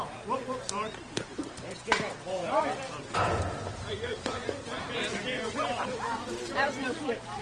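Players and onlookers talking and calling out across a softball field, with a few sharp knocks in the first half and a duller thud about three and a half seconds in.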